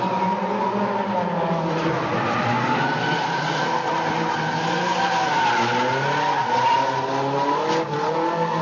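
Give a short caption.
Drift cars sliding in tandem, engines revving up and down continuously as the throttle is worked, with tyres skidding and squealing.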